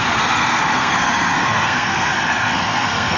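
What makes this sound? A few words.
surface cleaner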